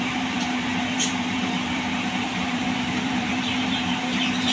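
Gulab jamun balls deep-frying in oil in a steel wok on a low flame: a steady sizzle over a constant low hum, with a light tap or two of the spatula against the pan.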